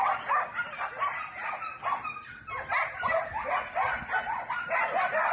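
Dogs playing, with quick high-pitched yaps and barks coming several times a second and a brief lull a little past the middle.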